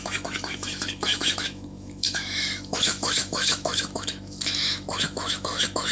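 A person whispering close to the microphone in quick, breathy bursts with mouth clicks, over a steady low electrical hum.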